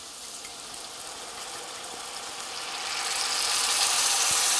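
Red wine poured into a hot cast-iron pan of browned onions and garlic, sizzling as it deglazes the pan. The sizzle grows louder about three seconds in.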